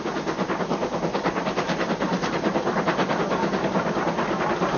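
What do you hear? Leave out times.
Steam tank locomotive's whistle sounding for a lineside whistle board.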